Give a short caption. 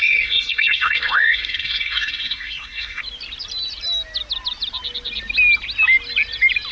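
Several songbirds singing at once in a dense chorus: rapid chirps, trills and downward-sweeping whistles overlapping throughout, swelling louder in a few stretches.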